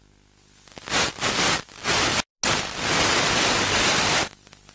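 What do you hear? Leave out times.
Radio static from an analogue FPV video link breaking up, with the plane's 10 mW transmitter losing signal.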